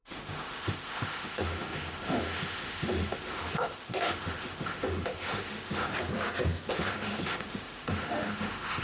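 Metal spatula stirring and scraping thick egg curry in a karai, knocking against the pan in irregular clicks and scrapes over a light sizzle, with one sharper knock about three and a half seconds in.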